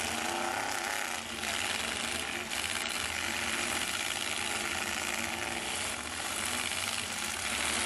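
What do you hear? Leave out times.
Several pickup truck engines running and revving at once, their pitch rising and falling continuously as the trucks ram and push each other, with a few brief knocks.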